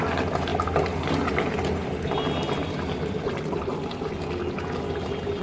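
Beef curry gravy simmering in a pot, a steady mass of small bubbling pops with a faint low hum underneath.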